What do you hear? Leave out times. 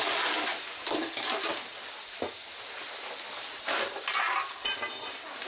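Metal tools scraping, crunching and clinking against hot charcoal and slag as a bloomery furnace is raked out.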